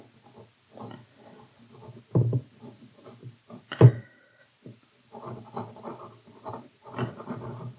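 Pencil sketching on rough watercolour paper: short, irregular scratching strokes as lines are drawn, with two louder knocks about two and a half and four seconds in.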